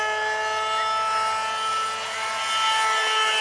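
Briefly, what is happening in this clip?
Electric motor and propeller of a small RC foam F-22 model plane whining in flight.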